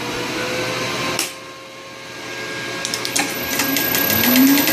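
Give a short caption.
Cinemeccanica Victoria 5 35mm film projector starting up.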